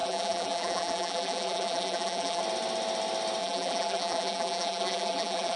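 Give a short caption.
Film projector running: a steady mechanical whir with a constant hum, and a few faint clicks.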